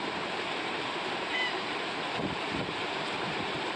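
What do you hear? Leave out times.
Steady rush of flowing river water.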